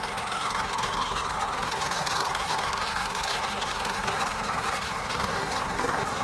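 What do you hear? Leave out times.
Walk-behind power weeder (rotary tiller) engine running steadily while its rotating tines dig through soil.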